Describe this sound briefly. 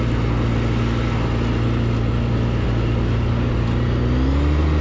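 Off-road vehicle engine running steadily under way, close to the microphone.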